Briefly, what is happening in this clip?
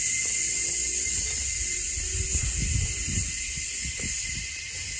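Steady high-pitched hiss of an insect chorus.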